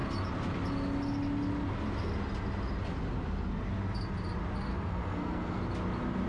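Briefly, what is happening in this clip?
A track car's engine, heard from inside its stripped, caged cabin, revs up and drops back again and again as it accelerates, shifts gears and slows for corners. Steady tyre and wind noise runs underneath.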